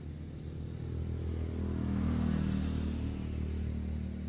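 A motor vehicle passing on the highway, its engine and road noise growing louder to a peak about halfway through, then fading away.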